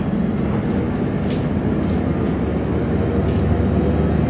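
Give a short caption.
Inside a MAZ-105 articulated city bus under way.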